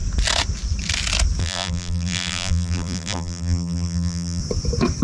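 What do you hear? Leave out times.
A knife cutting bunches of fresh coriander into a food processor bowl, making scattered short snips and taps.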